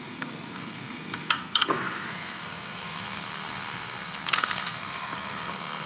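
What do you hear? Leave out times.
Newly installed gas boiler running: a steady burner hiss with a faint hum underneath.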